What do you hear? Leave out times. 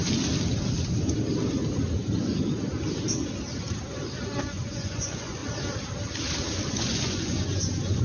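Outdoor ambience: a steady high-pitched insect buzz over low, uneven rustling and handling noise, with a few sharp clicks.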